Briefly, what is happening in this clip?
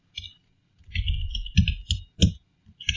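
Computer keyboard typing: short bursts of quick key clicks with brief pauses between them.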